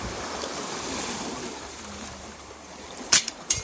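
AR-15 firing Remington subsonic .22 LR, a quiet shot: one sharp crack near the end, followed under half a second later by a second, slightly softer crack. Steady surf and wind noise runs underneath.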